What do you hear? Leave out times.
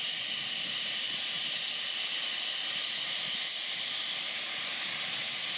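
Cessna Citation Mustang's twin turbofan jet engines at taxi power: a loud, steady high whine and hiss.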